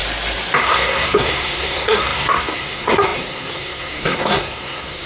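Chicken sizzling steadily in yogurt and oil in a karahi, with about eight sharp knocks and scrapes of the spatula and the wooden cutting board against the pan as chopped tomatoes are tipped in; the loudest pair comes a little over four seconds in.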